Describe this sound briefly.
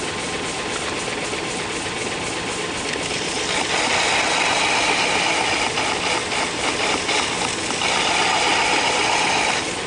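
Shopsmith-driven 6-inch belt sander running steadily with a fast, even tick.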